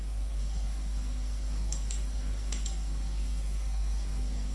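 Steady low electrical hum of the recording setup, with a few soft clicks about two and three seconds in, typical of a computer mouse advancing lecture slides.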